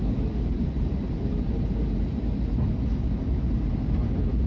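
Steady low roar inside the cabin of an Airbus A320neo descending to land, engine and airflow noise heard at a window seat, with a faint knock about three seconds in.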